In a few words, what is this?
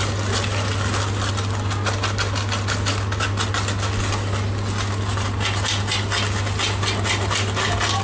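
plastic film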